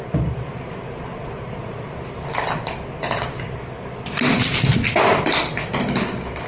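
Kittens scuffling and pouncing on a tiled floor: a few scattered clicks and scrapes, then two louder clatters about four and a half and five seconds in.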